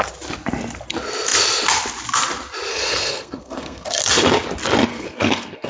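Pani puri being eaten close to the microphone: crisp fried puri shells cracked open and bitten, with crunching and wet chewing. A string of sharp cracks, the loudest cluster about three and a half seconds in as a whole puri is crunched in the mouth.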